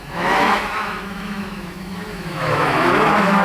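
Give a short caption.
Quadcopter on heavy 770 KV motors with 10x4.5 props, buzzing steadily in flight. Its pitch surges and falls back in three swells as the throttle and sticks are worked.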